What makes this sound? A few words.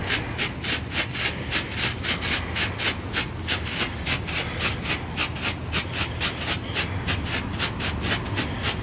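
strobe firework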